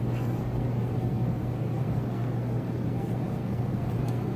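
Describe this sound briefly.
A steady low machine hum with a hiss under it, and a few faint ticks and rustles from braided fishing line being worked by hand.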